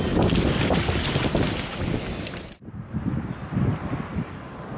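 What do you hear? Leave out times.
Wind buffeting the microphone and rod-and-reel handling.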